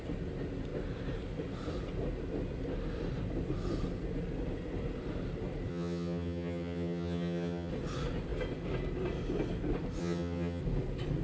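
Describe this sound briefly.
Empty coal train's cars rolling past.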